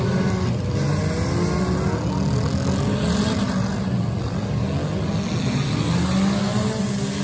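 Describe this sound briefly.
Several demolition derby cars' engines revving hard at once, their pitches rising and falling over one another, with a few sharp knocks mixed in.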